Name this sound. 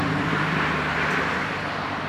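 engine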